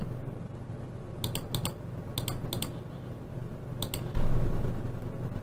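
Computer mouse button clicks: a series of sharp clicks, mostly in quick pairs, starting about one and a half seconds in. A brief soft rush of noise comes about four and a half seconds in.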